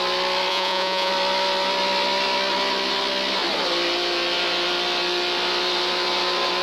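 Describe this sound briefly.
A motor vehicle's engine accelerating through its gears.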